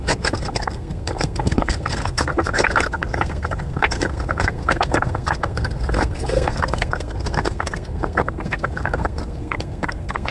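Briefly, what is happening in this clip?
Wooden jigsaw puzzle pieces being handled on a cork board: a quiet, dense, irregular patter of small clicks and taps as pieces are picked up, dropped and slid, with light rustling.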